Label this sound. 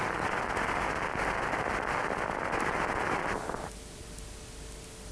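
film soundtrack noise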